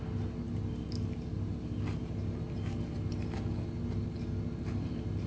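A person chewing a bite of crumb-coated fried potato ball with a mozzarella and olive filling: soft, scattered crunching and mouth clicks, faint, over a steady low hum.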